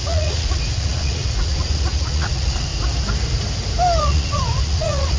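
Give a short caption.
A few short animal calls, each a quick sweep up or down in pitch.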